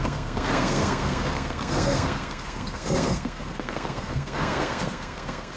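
Rushing, splashing water in repeated surges about once a second, with wind noise on the microphone.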